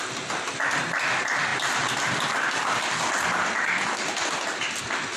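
A group of people applauding. The clapping starts suddenly about half a second in, goes on for about four seconds, and thins out near the end.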